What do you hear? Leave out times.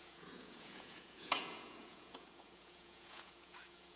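Small glass cruets clinking against a metal chalice and the altar as wine and a drop of water are poured into the chalice.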